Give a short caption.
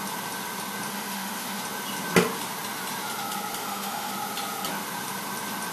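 Steady hiss of air and gas flowing through a lab burner with a small flame lit, under a regular electric spark igniter ticking.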